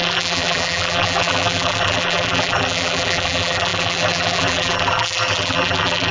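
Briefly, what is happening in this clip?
Plasser ballast tamping machine at work: its engine drones steadily under a low rumble that comes and goes.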